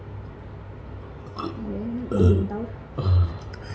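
A person's voice: wavering vocal sounds from about one and a half seconds in, with two short, loud, low sounds about a second apart.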